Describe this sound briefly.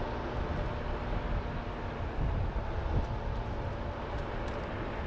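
Onewheel electric board's hub motor whining steadily as it rides over asphalt, several tones together above a heavy rumble of tyre and wind noise.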